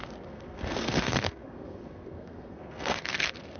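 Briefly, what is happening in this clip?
A cat chewing and tugging at cat grass right at the microphone: two bursts of close rustling and crunching.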